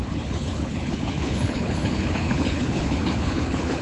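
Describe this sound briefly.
A freight train's loaded flatcars rolling steadily past close by: the loud, continuous rumble of steel wheels on the rails.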